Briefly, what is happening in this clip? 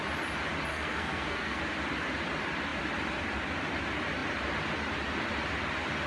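Several electric household fans running together (an oscillating wall fan, a tower fan, a box fan and desk fans), making a steady, noisy rush of moving air over a low motor hum.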